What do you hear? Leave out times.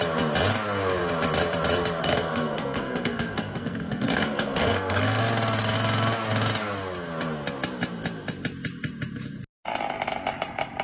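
Suzuki underbone motorcycle engine revved hard at high revs during a burnout, its pitch sweeping up and down while the rear tyre spins and smokes.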